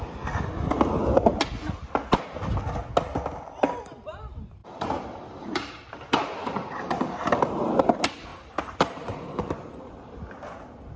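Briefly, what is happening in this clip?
Skateboard wheels rolling on concrete, with many sharp clacks of the board popping, landing and hitting the ground.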